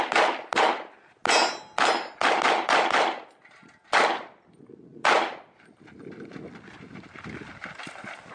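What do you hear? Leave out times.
Gunfire from a handgun and an AR-15-style rifle: quick strings of two to six sharp shots with short pauses between, repeated through the whole stretch.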